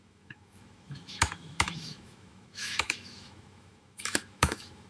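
Computer keyboard keystrokes: a handful of separate key taps with pauses between them, a few coming close together near the end.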